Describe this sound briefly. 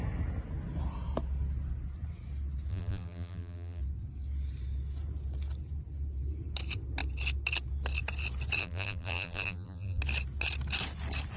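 Dry, gritty soil being scraped and dug away from around a crystal cluster.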